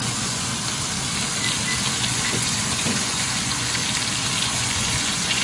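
Wagyu steaks sizzling steadily in a hot 12-inch cast iron skillet, searing in their fat. The sizzle cuts off suddenly about five and a half seconds in, leaving quiet room sound.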